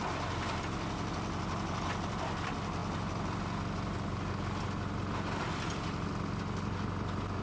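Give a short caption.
Esteban 9-in-1 multi-purpose chopper-shredder running steadily under load, shredding green plant material, with a few sharp clicks over its motor drone.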